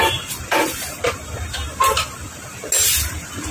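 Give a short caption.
Scattered sharp clinks and knocks, about six of them, as a motorcycle's front mudguard is unbolted and worked off the front fork. The handling uses metal tools and parts.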